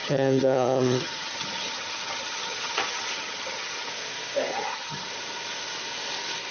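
Chopped onions sizzling steadily in olive oil in a stainless steel pot while being stirred with a spatula as they sauté.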